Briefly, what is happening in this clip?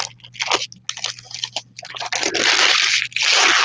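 Foil wrapper of a 2020 Panini Donruss Optic card pack torn open and crinkled as the cards are pulled out: a run of short crackles.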